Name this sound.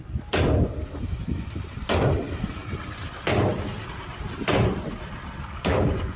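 impacts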